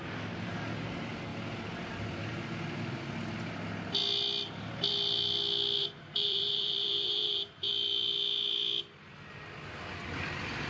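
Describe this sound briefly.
Vehicle horns honking in long, steady blasts.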